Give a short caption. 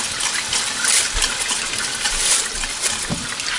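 Kitchen tap running into a sink full of shucked corn ears, with a round bristle desilking brush scrubbing the ears. Frequent sharp clicks and knocks come through the running water as the ears are handled.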